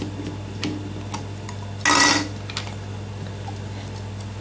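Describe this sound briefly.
Small clicks and clatter of the plastic parts of a battery-powered waving lucky cat being handled as its arm is taken off the waving mechanism.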